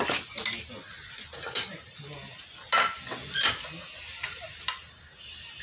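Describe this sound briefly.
Scattered light metallic clinks and knocks from handling a 12 hp single-cylinder stationary diesel water-pump engine before it is cranked. The engine is not yet running.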